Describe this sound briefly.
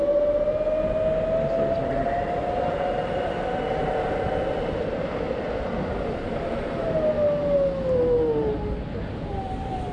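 Electric scooter motor whining as it rides.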